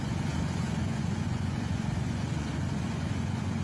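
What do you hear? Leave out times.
A LaRue D97 loader-mounted snowblower and its wheel loader run steadily under load, a low engine drone, as the rotor churns and throws slush water.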